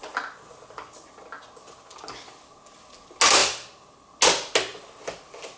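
Plastic clicks and clacks from the ladder of a toy fire truck being lowered and swung by hand, with two loud sharp clacks about a second apart past the middle, then a few lighter knocks.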